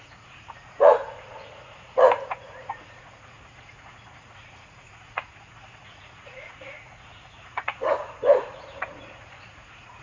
草湳溼地農場, 埔里鎮桃米里 - Frogs chirping
Frogs chirping, Bird sounds, Dogs barking, Ecological pool
Zoom H2n MS+XY